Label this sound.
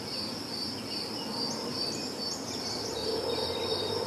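cricket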